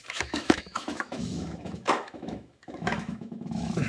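A clear plastic display case and the diecast model car inside it being handled, making scattered light plastic clicks and taps. A low hum-like sound comes in about halfway through.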